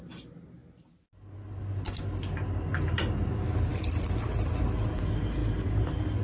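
Two sharp clicks, then small dried treats rattling inside a small clear jar, shaken for about a second.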